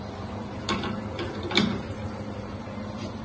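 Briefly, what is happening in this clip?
Espresso-making clatter: a handful of sharp metal clicks and knocks from the coffee distributor, tamper and portafilter being handled and locked into the espresso machine's group head.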